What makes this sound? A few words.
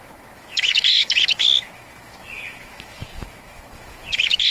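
bird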